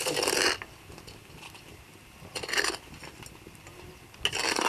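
Corn cobs being rolled over in a pan of dark roasting grit: three short, gritty scrapes, one near the start, one a little before the middle and one near the end.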